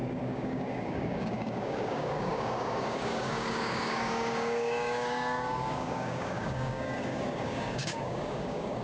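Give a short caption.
Lamborghini Aventador V12 engines running at speed, their pitch rising and falling as they accelerate and ease off, over steady road and wind noise.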